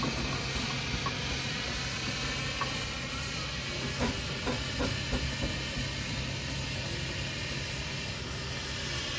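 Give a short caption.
1899 steam traction engine hissing steam steadily over a low steady hum.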